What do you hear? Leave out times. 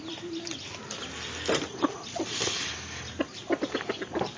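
Close eating sounds into a clip-on mic: chewing and short mouth clicks, with fingers mixing rice in a steel plate. Chickens cluck faintly in the background.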